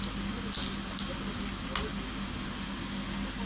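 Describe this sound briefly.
Five faint, sharp clicks at uneven intervals over a low, steady hum.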